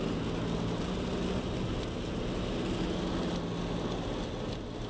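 Steady road noise inside a moving car on a rain-wet road: tyres hissing on wet pavement over a low, steady hum.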